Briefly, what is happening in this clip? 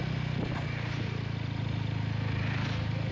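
Motorcycle fitted with an aftermarket 'srigala' exhaust, cruising at a steady speed: a loud, steady, low exhaust note that holds nearly the same pitch, with a few brief rushes of noise over it.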